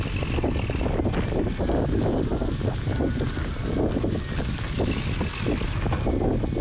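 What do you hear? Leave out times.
Wind rushing over an action camera's microphone as a mountain bike rolls along a dirt singletrack, with steady tyre rumble and frequent small knocks and rattles from the bike going over bumps.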